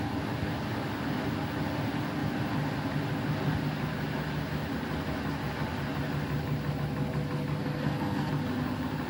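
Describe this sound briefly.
Beko WTK104121W washing machine's drain pump switching on suddenly and running with a steady hum over rushing water as the drum empties.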